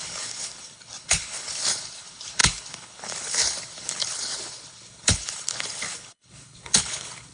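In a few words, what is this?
hoe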